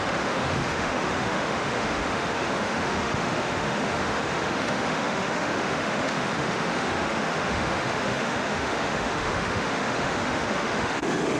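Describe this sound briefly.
The North Fork Quinault River rushing over a cobble bed: a steady, even roar of water.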